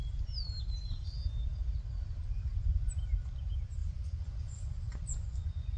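Low, steady rumble of wind on the microphone, with a few faint, high bird chirps: a short falling chirp about half a second in and a few more later.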